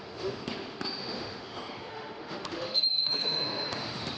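Referee's whistle blown once about three seconds in, a single steady shrill tone held for just over a second to stop play, over the echoing noise of a gym during a basketball game.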